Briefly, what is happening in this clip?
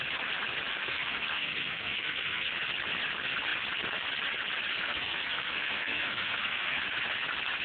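Water jet from a garden hose splattering steadily onto wet grass and a muddy puddle, a fine, even patter like rain.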